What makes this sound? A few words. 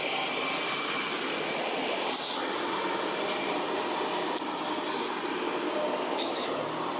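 ambient noise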